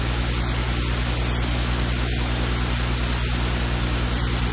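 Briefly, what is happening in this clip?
Steady hiss with a low, even electrical hum underneath, unchanging throughout.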